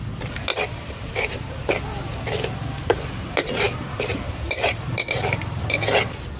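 Metal spatula scraping and knocking against the inside of a steel wok while stirring minced garlic frying in oil. The strokes come in irregular sharp clicks and scrapes, about a dozen of them.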